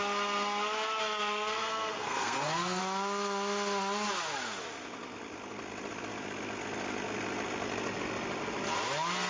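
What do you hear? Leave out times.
Chainsaw at full throttle cutting through the cherry trunk, dropping back to idle between cuts.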